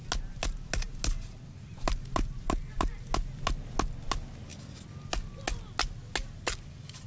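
A wooden baton strikes the spine of a knife to split a stick of firewood (batoning). It makes sharp knocks about three a second, in three runs with short pauses between.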